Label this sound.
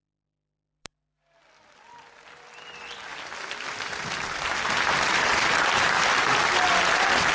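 applause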